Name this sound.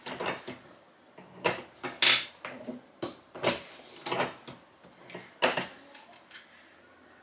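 reloading press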